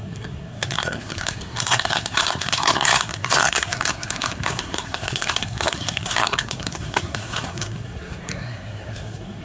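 Foil wrapper of a Pokémon Battle Styles booster pack crinkling and tearing as it is opened, in a dense run of sharp crackles that thins out in the last few seconds.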